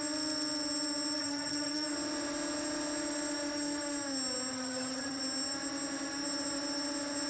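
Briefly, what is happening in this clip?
FPV quadcopter's brushless motors spinning 6045 bullnose props, a loud steady buzz with a constant high whine above it, heard from the quad's own onboard camera.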